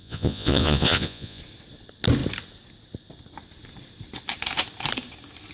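Crackling, rustling handling noise in two bursts, with one sharp knock about two seconds in, over a faint steady high whine.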